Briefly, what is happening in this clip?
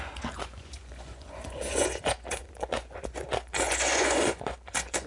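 A person chewing and crunching on kimchi: a dense run of small wet crunches and mouth sounds, with a few louder bites.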